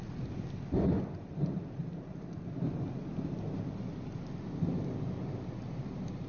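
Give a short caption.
Thunder rumbling through steady rain.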